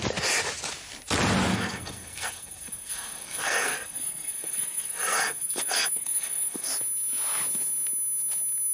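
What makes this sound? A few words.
gunshot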